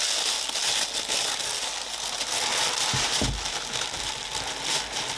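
White packing tissue paper rustling and crinkling as it is handled and unfolded in a new keyboard's box, with a dull knock midway and another near the end.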